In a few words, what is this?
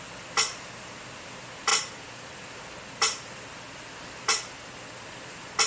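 metronome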